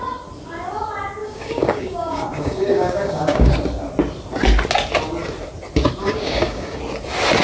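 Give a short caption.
Cardboard packaging being handled: scattered soft knocks and taps as the box is turned and set down.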